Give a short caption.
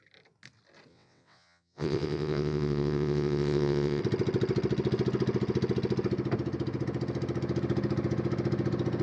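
Engine of a small motorized outrigger fishing boat (bangka) running steadily at an even pitch as the boat travels.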